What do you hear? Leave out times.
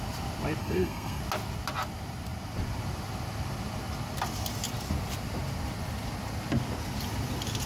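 Engine oil dipstick being handled while checking the oil level in a Honda Pilot: a few short, sharp metallic clicks and light taps as it is wiped and slid back into its tube.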